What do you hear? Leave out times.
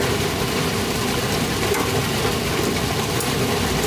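Hail and rain coming down steadily in a dense, even noise, with sharp ticks of individual hailstones striking.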